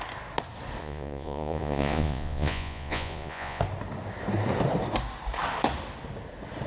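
Skateboard wheels rolling over a smooth skatepark floor, with repeated sharp clacks and knocks of boards being popped and landing.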